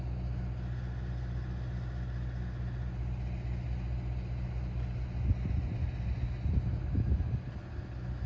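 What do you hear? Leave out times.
Heavy machinery engine idling, a steady low hum.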